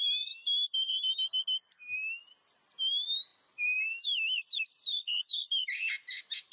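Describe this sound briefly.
Oriental magpie-robin (kacer) singing: phrases of quick, sweet whistled notes and chirps broken by short pauses.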